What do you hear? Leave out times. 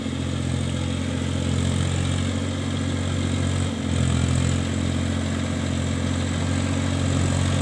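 Massey Ferguson 7250 tractor's three-cylinder diesel engine running steadily under load as it drives a rotavator puddling a flooded paddy field.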